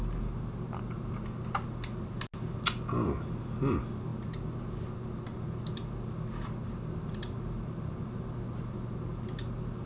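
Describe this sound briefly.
Computer mouse and keyboard clicks, scattered single clicks over a steady low hum.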